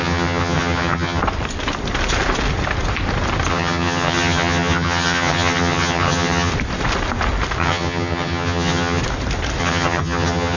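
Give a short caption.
A mountain bike ridden fast down a rough dirt trail: wind rushing over the microphone, with a dense run of small knocks and rattles from the tyres and bike over stones and roots.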